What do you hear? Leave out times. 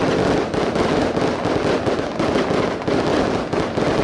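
Rows of firecracker strings laid along a road going off together: a dense, unbroken rattle of rapid bangs at a steady, loud level.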